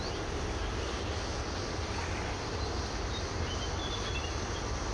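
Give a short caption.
Outdoor beach ambience: a steady low rumble and hiss, with a few faint, short, high bird chirps.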